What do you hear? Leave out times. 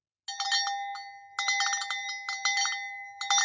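Small bronze cowbell-style bell, about 65 mm tall, shaken by hand so its clapper strikes rapidly and continuously, giving a steady clanging ring with one clear pitch and a higher overtone.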